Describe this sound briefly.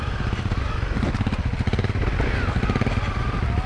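Honda CRF250L single-cylinder four-stroke engine running at low speed on a dirt trail, with a steady, rapid putter of firing pulses.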